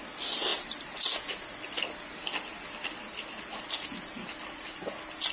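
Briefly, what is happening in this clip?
Crickets chirping steadily in a continuous high chorus, with eating sounds over it: chewing and smacking of rice noodles and many short, sharp clicks.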